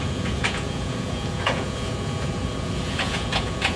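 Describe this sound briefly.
Computer keyboard keys tapped in short irregular runs of clicks as a root password is typed, Enter is pressed, and the password is typed again, over a steady low hum.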